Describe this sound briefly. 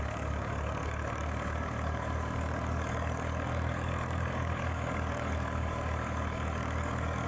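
A Fiat 480 tractor's three-cylinder diesel engine runs steadily under load, driving a wheat thresher through its PTO.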